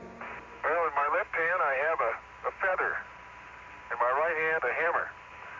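Apollo astronaut's voice over the radio link from the Moon, thin and hissy, speaking in two stretches with a pause between.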